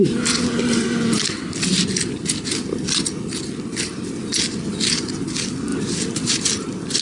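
A small hand garden tool is chopping and scraping through loose, crumbly soil, working fertiliser granules in. It makes irregular gritty crunches and scrapes, several to the second.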